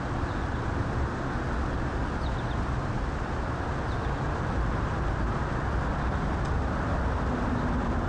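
Steady outdoor background noise, a low rumble and hiss like distant road traffic, with a few faint, short bird chirps.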